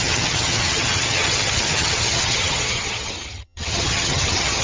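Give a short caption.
Heavy monsoon rain falling steadily, a dense hiss of rain on roofs, ledges and leaves.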